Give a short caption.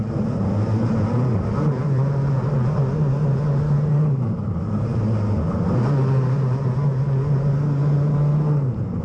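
Outlaw kart engine heard onboard, running lap after lap on a short oval.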